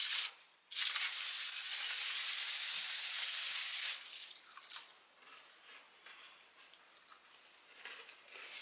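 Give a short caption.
Plastic packaging crinkling and rustling in irregular bursts as it is handled.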